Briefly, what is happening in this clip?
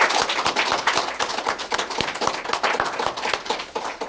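A small group of people applauding.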